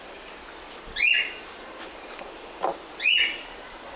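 A dog whining: two short, high-pitched cries about two seconds apart, with a brief falling squeak just before the second.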